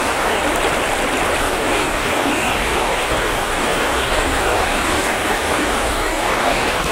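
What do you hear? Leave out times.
Shallow creek flowing over riffles: a steady, even rush of running water.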